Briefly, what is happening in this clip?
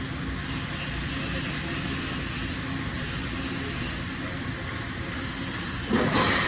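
Steady machine-shop background noise: a constant mechanical drone with a faint low hum.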